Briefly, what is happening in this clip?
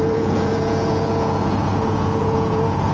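Hitachi amphibious excavator's diesel engine running steadily under working load, heard up close from the cab, with a steady high tone held over the rumble as the boom lifts a bucketful of mud and roots.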